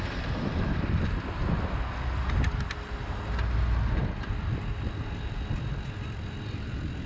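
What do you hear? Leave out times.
Wind rushing over the microphone and road rumble from a cargo bike riding along a city bike track, with car traffic alongside.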